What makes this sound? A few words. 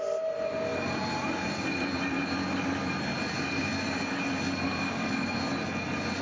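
steam locomotive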